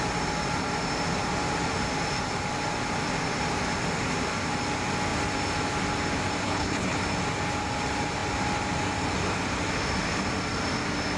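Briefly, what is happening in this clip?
A row of textile waste opening machines running, the kind that turn waste into cotton fibre. Their electric motors, belt and chain drives and rotating rollers make a steady mechanical drone with a thin, steady high whine over it.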